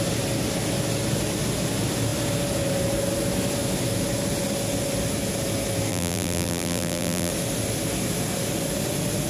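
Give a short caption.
Steady jet-turbine noise, a rushing sound with a constant mid-pitched whine and a faint high whistle that hold the same pitch.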